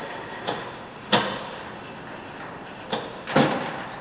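Hardinge TFB precision lathe running at low speed, barely audible. Over it come four sharp clicks from handling its controls, the loudest about a third of the way in and two close together near the end.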